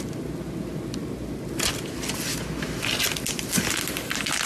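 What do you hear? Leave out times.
Thin plastic nail-art foil sheets being handled and crinkling.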